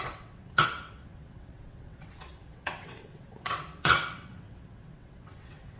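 Metal bench scraper striking a granite countertop, sharp ringing clacks as it cuts down through the dough to the stone. The loudest come about half a second in and again about four seconds in, with a few lighter taps between.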